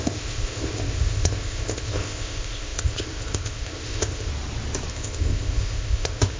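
Computer keyboard keys tapped in short, irregular runs of clicks as a command is typed, over a steady low hum.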